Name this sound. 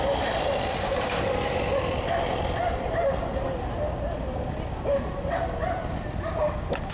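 dog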